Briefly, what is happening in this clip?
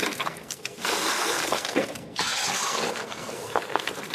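Gravel shoveled and thrown into a drain trench, clattering down in several noisy spells with a few sharp clicks.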